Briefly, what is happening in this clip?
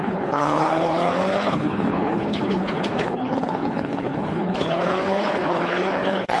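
Race car engines running at high revs across several abrupt cuts, the pitch climbing in places as the car accelerates.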